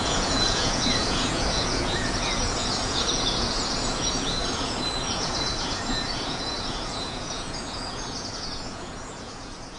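Dawn chorus of many songbirds singing at once, with busy, high trills and phrases overlapping, over a steady low background rumble; the whole sound fades out gradually toward the end.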